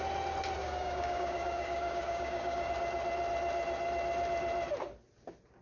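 Singer Heavy Duty sewing machine stitching at a steady speed, its motor whine climbing as it speeds up at the start, then dropping and stopping about four and a half seconds in, followed by a few faint clicks. The motor runs normally on a replacement foot pedal, the old pedal having short-circuited.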